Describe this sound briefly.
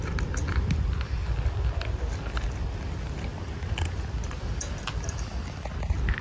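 Several cats eating dry kibble, a scatter of short crunches and clicks from their chewing over a steady low rumble.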